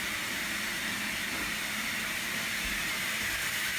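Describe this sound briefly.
Water running steadily into a bath, a continuous rush that swells a little at times.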